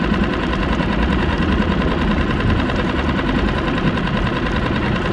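Small boat's engine idling steadily, a continuous even running sound.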